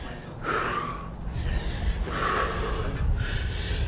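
A climber's heavy breathing while straining through hard moves on a boulder: three forceful breaths, each under a second long.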